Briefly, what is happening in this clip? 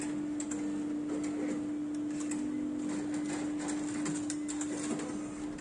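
Roche cobas e 411 immunoassay analyser running a sample run: a steady hum with mechanical whirring and scattered clicks from its motor-driven parts.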